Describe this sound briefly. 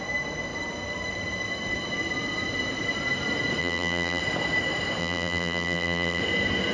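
London Overground class 378 Electrostar electric multiple unit running past, with a steady high tone and its traction-motor whine rising in pitch as it gathers speed.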